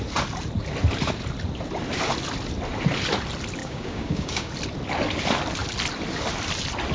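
Someone wading through muddy floodwater in waders, with irregular sloshing and splashing steps about twice a second.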